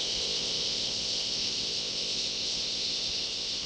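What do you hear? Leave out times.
Steady, high-pitched insect chorus, a continuous dense drone that grows slowly louder.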